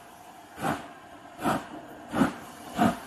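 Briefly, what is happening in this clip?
Steam locomotive chuffing as it approaches and draws level.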